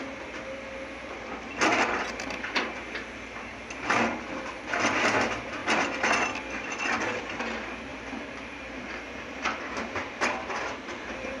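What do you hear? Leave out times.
Sumitomo hydraulic excavator running steadily under working load, with repeated bursts of knocking and clatter as its bucket digs and drops soil and rocks into the steel bed of a dump truck.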